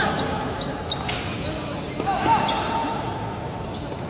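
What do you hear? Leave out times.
Basketball game in a covered court: the ball bouncing on the floor, with several voices of players and onlookers calling out and chattering indistinctly, echoing in the large hall.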